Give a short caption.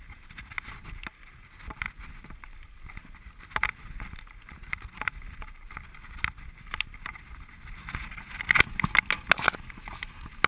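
Mountain bike riding down a rocky dirt trail: tyres running over stones and loose dirt while the bike rattles and clatters with many sharp knocks.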